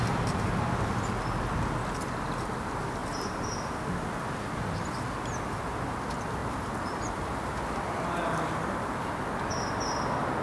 Contención Island Day 71 inner west - Walking to the sounds of Contención Island Day 71 Tuesday March 16th
The Drive
Bright sunshine dazzles and
out of the wind
warms
Blue tits explore the nest box
that hangs in the elder
Bang thud tinkle
builders come and go
and windchimes
England, United Kingdom, 16 March 2021, 11:09